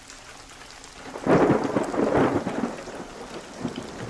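Steady rain with a roll of thunder that swells about one and a half seconds in and dies away over the next two seconds.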